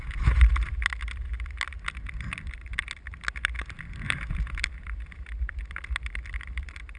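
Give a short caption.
Skis sliding and turning over snow, heard from a GoPro worn on the skier, with wind buffeting the microphone.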